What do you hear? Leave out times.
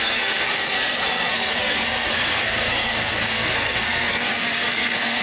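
Band sawmill running, its blade cutting lengthwise through a large log of Javanese red wood (kayu merah jawa): a steady, even hiss of blade and wood.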